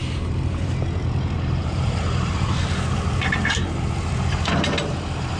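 Farm tractor engine idling steadily, with two sharp metallic knocks near the end as the hay mower's transport lock is worked loose so the mower can drop down.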